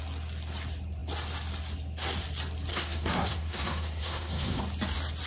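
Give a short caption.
Clear plastic film crinkling and rustling in irregular crackles as hands roll and press marinated chicken into a tight wrapped log.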